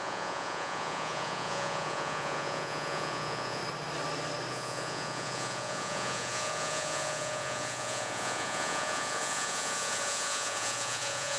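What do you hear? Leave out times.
GO Transit bi-level passenger coaches passing close by.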